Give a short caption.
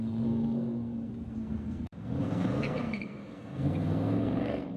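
Lamborghini Aventador SVJ's naturally aspirated V12 idling.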